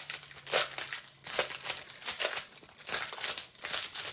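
Clear plastic sleeve around a rolled diamond painting canvas crinkling in a run of bursts as it is handled.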